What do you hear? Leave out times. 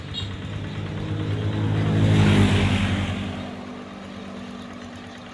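Motor vehicles passing close by one after another.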